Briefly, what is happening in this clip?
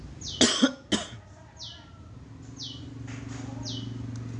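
A small bird chirping over and over.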